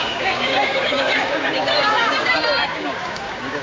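Several voices shouting and chattering at once: players and onlookers calling out during a football match.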